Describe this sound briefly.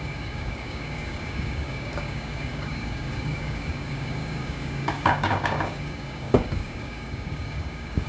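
Handling noises from the metal case of an inverter welding machine being opened on a workbench.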